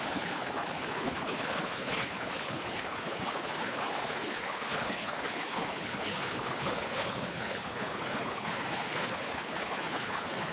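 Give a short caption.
Small ocean waves breaking and washing up a sandy beach in foam, a steady rushing surf.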